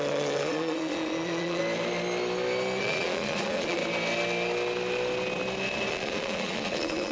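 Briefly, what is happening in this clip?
Race car engine heard from inside the car, pulling up through the gears in steps.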